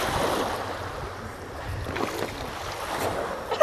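River water sloshing and washing against the bank, with wind on the microphone. A short voice-like call cuts in near the end.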